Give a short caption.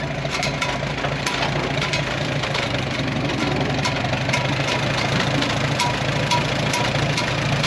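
Farmall M tractor's four-cylinder engine running at a low, steady speed.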